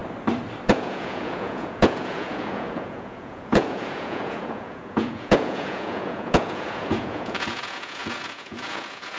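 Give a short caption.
Black Cat Thriller firework cake firing its sequence of shots.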